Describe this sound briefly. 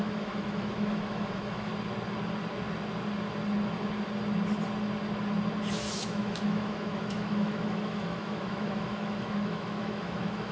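Steady machine hum throughout, with a few brief scratchy clicks and scrapes of small plastic parts being handled.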